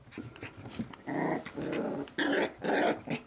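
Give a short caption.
Five-week-old Australian Terrier puppies growling in play.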